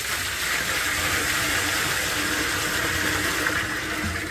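Water pouring from a 5-gallon plastic bucket into a large vat, a steady gush that starts suddenly and tails off near the end.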